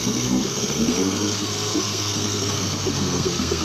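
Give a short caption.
1977 Suzuki DT9.9 two-cylinder two-stroke outboard motor running steadily on freshly replaced fuel lines, its speed shifting a little.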